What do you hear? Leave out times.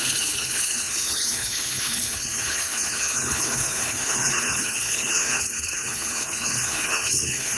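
High-speed dental air-turbine handpiece with a metal-cutting bur running steadily with its water spray, cutting through a metal bridge framework in the mouth to section it into two pieces. A steady hiss of water spray and suction goes with it.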